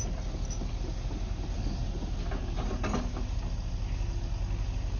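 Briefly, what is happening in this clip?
JCB 140 tracked excavator's diesel engine running steadily as the machine digs.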